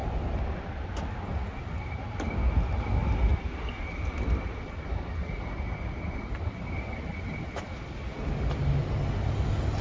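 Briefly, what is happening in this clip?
Street traffic: a steady low rumble of passing vehicles.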